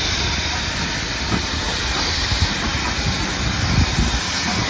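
Steam locomotive letting off steam: a steady hiss, a little stronger two to three seconds in, over a low irregular rumble of wind on the microphone.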